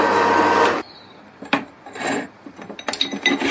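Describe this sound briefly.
Small horizontal metal-cutting bandsaw running and cutting through a Tange Prestige steel seat-stay tube clamped in its vise, with a steady motor hum under the cutting noise.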